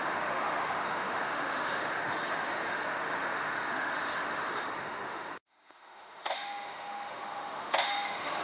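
Steady outdoor background noise with a few faint bird chirps, cut off suddenly about five and a half seconds in. Then a bell is struck twice, about a second and a half apart, each strike ringing on.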